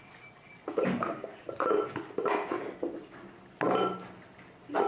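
Pots, pans and utensils being handled: a series of about five clatters and clinks, each ringing briefly.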